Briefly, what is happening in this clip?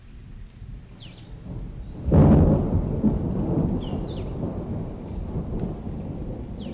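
Thunderstorm.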